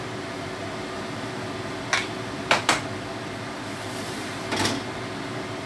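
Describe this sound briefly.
Steady mechanical hum of a kitchen appliance or fan.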